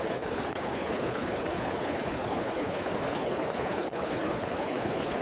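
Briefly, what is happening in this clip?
Steady rush of river water flowing in a shallow stream, an even noise that does not change.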